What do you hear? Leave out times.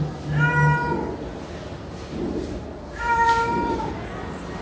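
Persian cat meowing repeatedly.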